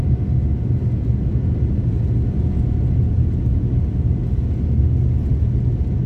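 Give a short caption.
Boeing 787-9 cabin noise beside the wing while the jet rolls on the ground: a steady low rumble with faint whining tones from the GEnx-1B engines.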